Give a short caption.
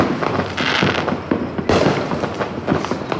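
Many fireworks going off around the neighbourhood at once.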